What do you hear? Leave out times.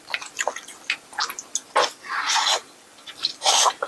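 Close-up eating sounds: wet chewing and lip smacking as a soft braised egg is bitten and eaten.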